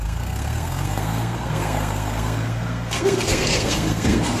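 Mahindra 275 DI tractor's three-cylinder diesel engine revving up and pulling steadily under load. From about three seconds in there is a burst of clattering, with a sharp knock just before the end.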